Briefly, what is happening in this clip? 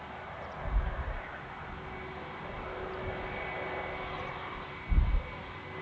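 Airbus A320 jet engines at taxi power: a steady whine and hiss with high, even tones.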